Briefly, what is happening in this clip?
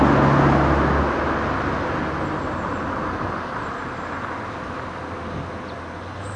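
Rubbish sliding out of a tipped dump truck body, heard as two long swells of rushing noise.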